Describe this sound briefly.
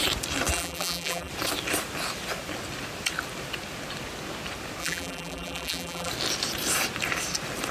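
A person chewing food with the mouth close to the microphone: wet mouth sounds and soft crunching, broken by a handful of sharp lip-smack clicks.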